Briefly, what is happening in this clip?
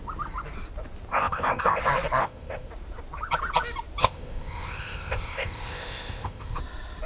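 Geese honking: a long run of repeated, irregular calls, one after another with short gaps.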